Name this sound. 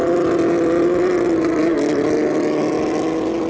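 boat engine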